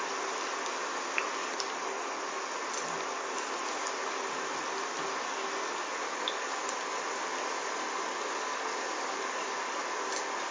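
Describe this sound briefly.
Breaded chicken nuggets shallow-frying in oil in a ceramic pan on an induction cooker: a steady sizzle with scattered small pops and crackles, over a faint steady hum.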